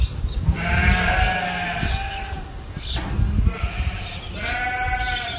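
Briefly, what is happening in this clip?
Sheep bleating repeatedly, about a dozen separate wavering calls from different animals in the flock.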